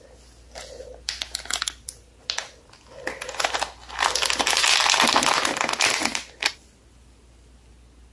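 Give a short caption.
Small clear plastic bag crinkling as it is handled.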